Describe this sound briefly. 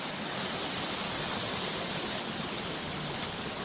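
A small mountain stream rushing over rocks and a little cascade: a steady rush of water.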